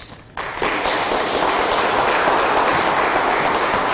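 Audience applause, starting about half a second in and continuing steadily.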